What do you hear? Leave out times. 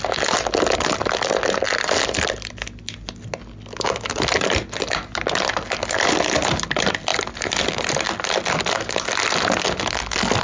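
Slime squeezed and scooped by hand out of a thin plastic tray: dense crackling, crinkling and squishing.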